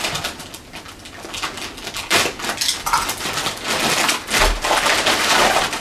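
Plastic packaging bag crinkling and rustling as it is torn open and handled, with a few sharper crackles, the loudest about two and a half seconds in and again near the end.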